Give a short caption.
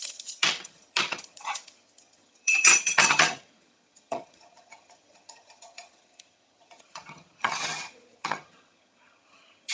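A few clinks and knocks of a utensil against dishes.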